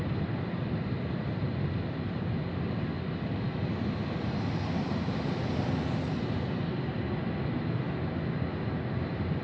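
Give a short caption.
Steady road and wind noise heard from inside a vehicle moving at highway speed.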